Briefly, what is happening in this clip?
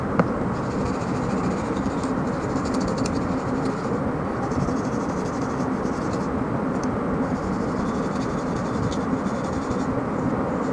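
Scratchy rubbing and scrubbing of a bristle cleaning brush and fingers on the metal parts of a stripped 30 bore TT pistol.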